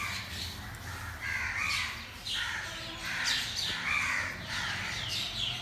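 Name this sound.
crow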